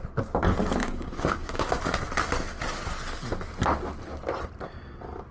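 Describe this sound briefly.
A sealed hobby box of Upper Deck Goodwin Champions trading card packs being torn open by hand: its wrapping and cardboard tearing and crinkling. A few sharp clicks come first.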